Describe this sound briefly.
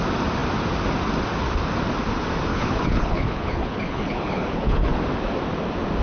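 Steady rush of river water flowing over a rocky riffle, with a couple of low wind bumps on the microphone.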